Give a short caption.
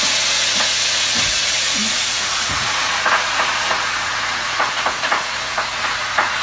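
Steady sizzling of bear offal stir-frying in a hot pan.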